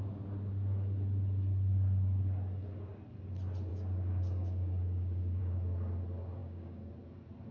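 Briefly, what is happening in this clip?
Lockheed EC-130J's four turboprop engines droning overhead.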